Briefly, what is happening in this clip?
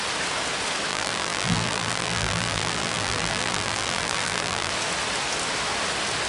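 Steady rain falling, an even hiss.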